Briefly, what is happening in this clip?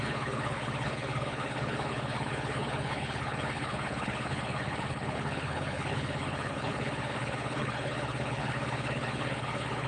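Small motorcycle engine running steadily in third gear on its stand, its rear wheel turning a homemade water pump.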